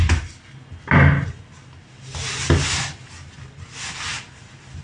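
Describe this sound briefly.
Rolling pin beating and rolling out chilled croissant dough on a granite countertop.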